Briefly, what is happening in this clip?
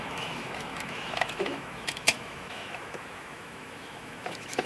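A handful of sharp small clicks and taps from needle-nose pliers and plastic wiring connectors as a tuner's plug leads are pressed into a car's engine wiring harness, over a steady background hiss.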